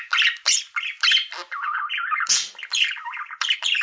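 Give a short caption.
Budgerigars chattering.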